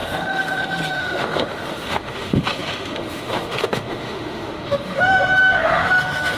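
A rooster crowing twice: one long crow at the start and a louder one beginning about four and a half seconds in. Scattered light knocks and scrapes sound underneath.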